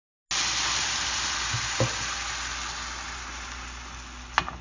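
Ginger and garlic frying in olive oil in a pan: a loud, even sizzle that starts suddenly about half a second in and slowly dies down, with a couple of light clicks.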